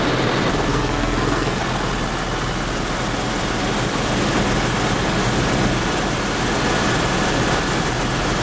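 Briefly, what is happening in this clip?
Helicopter heard from inside the cabin in flight: steady rotor and engine noise, with a faint high steady whine on top.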